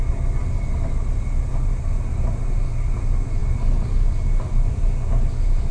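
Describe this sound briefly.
Storm wind and heavy seas roaring over a ship's bow as it plunges through large waves, with a loud, steady rumble of wind buffeting the microphone.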